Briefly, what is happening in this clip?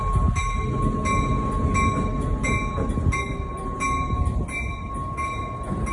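CSX diesel locomotive running slowly along street track, its engine rumbling steadily while its bell rings in an even rhythm.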